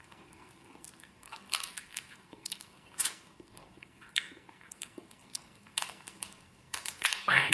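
Shell of an overcooked prawn cracking and crackling as it is peeled apart by hand, in irregular sharp snaps, the loudest cluster near the end.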